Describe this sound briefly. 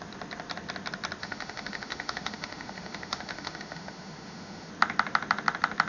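Keycool KC84 mechanical keyboard, fully tuned.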